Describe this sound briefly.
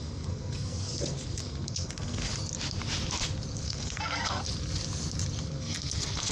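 Newborn French Bulldog puppies suckling at their mother.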